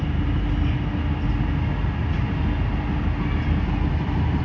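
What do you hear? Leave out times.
A train standing alongside hums and rumbles steadily with one constant low tone.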